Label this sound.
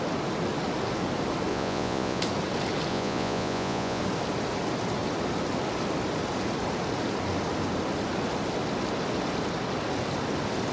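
ambient noise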